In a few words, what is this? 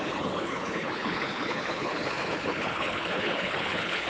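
water splashing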